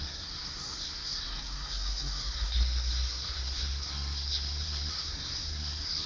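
Low rumble of distant thunder, swelling from about a second in. Under it runs a steady buzz of insects, and a bird gives a short falling chirp every second or so.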